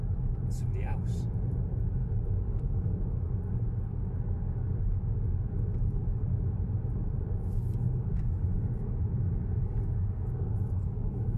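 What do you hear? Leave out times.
Road noise inside a moving car at speed.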